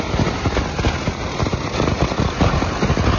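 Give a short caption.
Kubota M6040SU tractor's diesel engine running under load as it pushes soil with its front blade, with a dense, irregular clatter throughout.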